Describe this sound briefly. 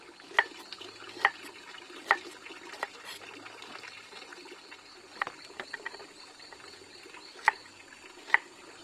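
Water splashing and trickling.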